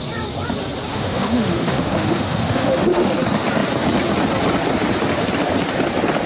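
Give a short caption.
Live-steam Gauge 3 model steam locomotive hissing steadily.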